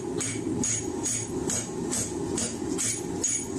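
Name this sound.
hammer on anvil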